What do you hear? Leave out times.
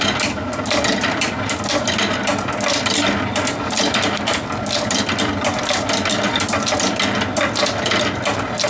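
Handcrafted wooden steel-ball clock running: its steel balls and wooden ball-lift mechanism clicking and clinking in a dense, unbroken stream of small sharp clicks at an even level.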